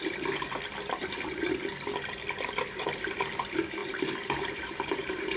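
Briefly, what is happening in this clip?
Water running from a tap into a bathroom sink, with scattered short splashes and knocks.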